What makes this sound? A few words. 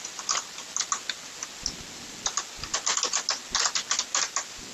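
keyboard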